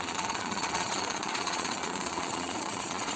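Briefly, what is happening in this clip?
Tractor tyre rubber cutting machine stripping the old tread off a turning tractor tyre in preparation for remoulding: a loud, steady mechanical noise.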